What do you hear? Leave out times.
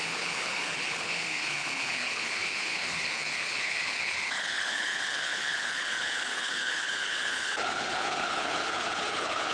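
BMW M54 straight-six fitted with a G-Power supercharger making a full-throttle pull on a rolling-road dyno.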